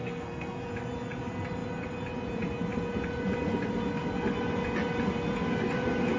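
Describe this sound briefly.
Class 92 electric locomotive humming with steady electrical tones.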